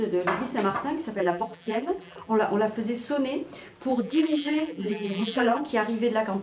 L'Aigle, France - Histoire du marché de l'Aigle
Histoire du marché de l'Aigle racontée au Cafisol.
11 February 2014, ~16:00